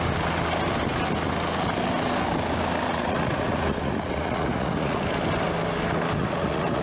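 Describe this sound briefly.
Helicopter lifting off from a rooftop helipad: steady, loud rotor and turbine noise with a constant low hum.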